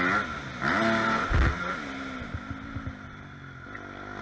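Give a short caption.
Dirt bike engine heard on board, revving up and down repeatedly as the rider accelerates and shifts, with loud stretches of rushing noise and a few sharp knocks.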